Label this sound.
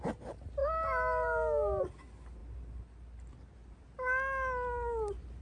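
cat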